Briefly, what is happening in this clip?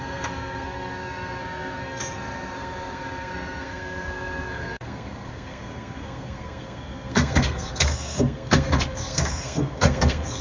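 Doosan Lynx 220LC CNC lathe, first a steady machine hum with a few fixed tones.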